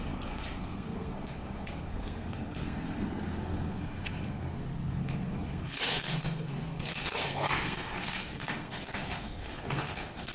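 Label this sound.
handling noise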